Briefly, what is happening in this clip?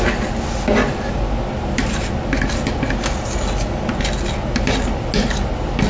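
A metal fork scraping and tapping against the inside of a plastic mixing bowl while thick batter is scraped out: faint, irregular clicks and short scrapes.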